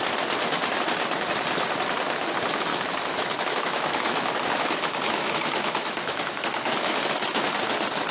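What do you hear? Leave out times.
Massed machine-gun fire: many automatic weapons on a firing line shooting at once in continuous, overlapping bursts.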